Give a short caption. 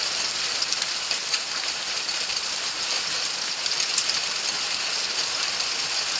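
Heavy thunderstorm rain pouring onto a flooded street.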